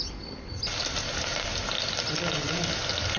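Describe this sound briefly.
A spring roll deep-frying in hot oil in a tiny kadai, sizzling with fine crackles.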